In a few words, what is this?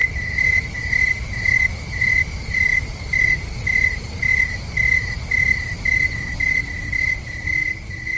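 chirping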